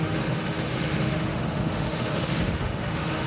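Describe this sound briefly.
Claas Jaguar 970 forage harvester's MAN V8 engine and chopper running under load while harvesting sorghum, with the tractor pulling the forage trailer alongside. A steady drone that does not let up.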